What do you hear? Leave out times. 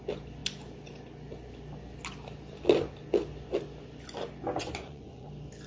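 Close-miked eating: irregular bites, wet mouth clicks and chewing.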